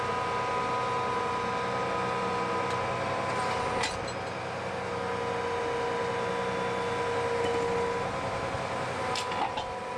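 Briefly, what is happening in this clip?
Large farm tractor's diesel engine running steadily at close range.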